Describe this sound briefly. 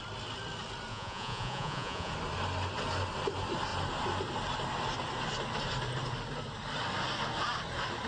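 Semi-truck engine and road noise.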